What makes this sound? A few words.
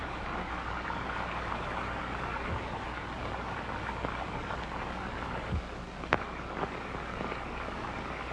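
hiss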